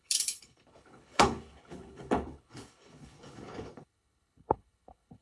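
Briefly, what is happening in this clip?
A cardboard box being handled and opened and a convex mirror taken out: irregular rustling and scraping of cardboard and packing with several knocks.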